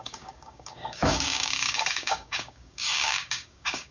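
A squeaky hot glue gun being squeezed: its trigger mechanism clicks sharply about a second in, then creaks and scrapes as glue is fed, with a second short stretch of creaking near the end.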